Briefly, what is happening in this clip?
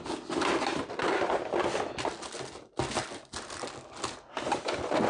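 Board game pieces being packed back into their box: plastic wrap and bags crinkling, with soft knocks of cardboard and plastic trays, in four or five bursts.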